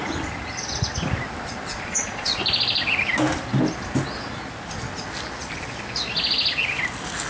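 Wild birds calling in woodland: one gives a fast trill that drops in pitch at the end, twice, with a few short high chirps between. Footsteps and a sharp click about three seconds in.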